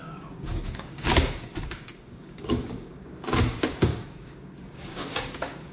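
Cardboard box flaps being pulled open and folded back by hand: several short scrapes and rustles of cardboard, the loudest about a second in and near the middle.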